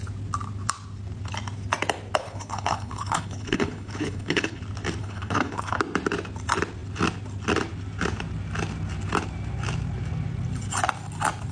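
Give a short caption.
Hard clear ice balls bitten and chewed close to the microphone: a long run of sharp cracks and crunches in quick succession.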